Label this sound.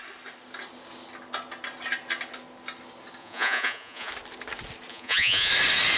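angle grinder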